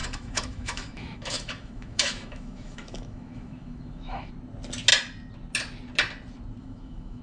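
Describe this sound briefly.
Small metal clicks and taps from the throttle linkage and cable being hooked up on a small engine's Tillotson carburetor.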